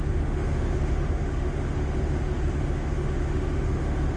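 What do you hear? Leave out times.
Light-sport airplane's piston engine idling steadily with the propeller turning, heard from inside the cockpit.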